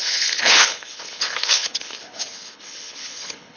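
Manila envelope's peel-and-seal strip being handled: a short tearing rasp of the backing strip being peeled off, loudest just before half a second in, then softer paper rustling and rubbing as the envelope is worked.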